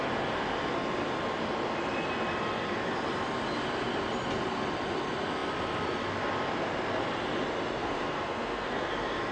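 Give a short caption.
LL-302 robot vacuum cleaner running: a steady whirring noise from its suction motor and brushes, at an even level throughout.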